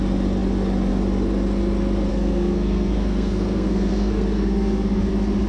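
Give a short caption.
Vehicle engine running at a steady speed while driving.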